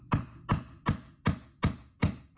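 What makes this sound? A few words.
hammer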